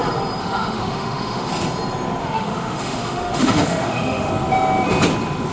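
Electric commuter train running slowly, heard from just behind the driver's cab: a steady rumble with faint whining tones, and a couple of heavier knocks from the wheels and running gear, one about halfway through and one near the end.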